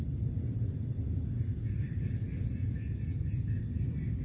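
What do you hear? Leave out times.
Steady outdoor ambience.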